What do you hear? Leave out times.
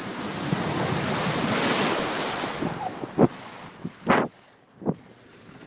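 Land Rover 4x4 ploughing through a flooded, muddy track.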